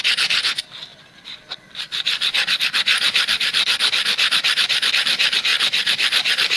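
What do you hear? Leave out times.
Edge of a small glass disc rubbed rapidly back and forth on coarse cloth-backed sandpaper: a fast, even rasping of strokes, grinding a bevel onto the rim.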